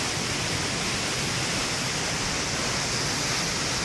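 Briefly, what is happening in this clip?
Floodwater in a flash-flooding wadi rushing and churning down the riverbed: a loud, steady rush of muddy water.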